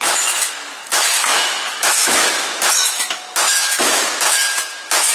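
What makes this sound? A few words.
rifle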